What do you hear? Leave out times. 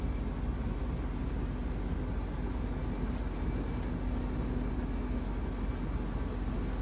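Heavy diesel earthmoving machinery running steadily, an even engine drone with a steady low hum, heard from inside an excavator cab.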